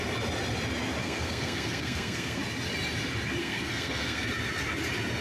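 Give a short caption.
Container wagons of an intermodal freight train rolling steadily past at speed, a continuous rumble of wheels on the rails.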